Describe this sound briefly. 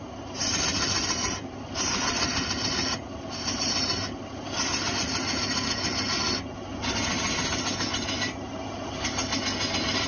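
Wood lathe turning a large wooden blank while a hand-held turning chisel cuts into the spinning wood.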